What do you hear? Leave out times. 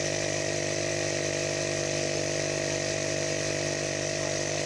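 Small engine-driven water pump running steadily at constant speed, pumping water out of a pond through a large hose.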